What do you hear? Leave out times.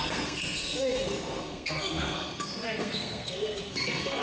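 Badminton racket strikes on a shuttlecock during doubles play: short sharp hits come irregularly throughout, echoing in a large hall, with voices of people talking in the background.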